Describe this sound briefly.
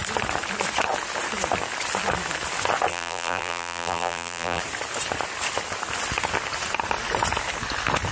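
Steady heavy rain.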